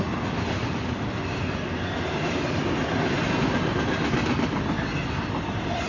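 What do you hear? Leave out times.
Double-stack intermodal freight train's container-laden well cars rolling past.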